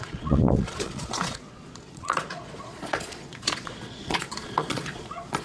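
Footsteps crunching over broken roof slates and rubble on a concrete path, a series of irregular sharp crunches. About half a second in, a brief low rumble on the microphone is the loudest sound.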